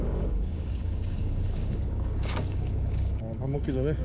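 Steady low rumble of a small fishing boat's engine, with wind on the microphone. There is a brief sharp clatter about halfway through.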